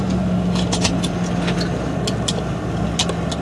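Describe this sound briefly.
Steady low hum of an idling engine.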